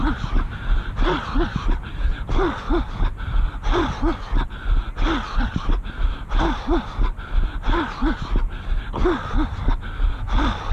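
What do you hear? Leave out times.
A runner breathing hard and rhythmically while running.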